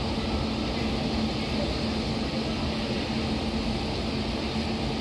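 Kosi Express passenger train rolling out of the station: a steady rumble of the moving train with a constant low hum.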